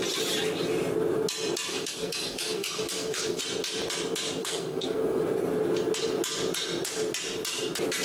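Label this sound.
hammer on anvil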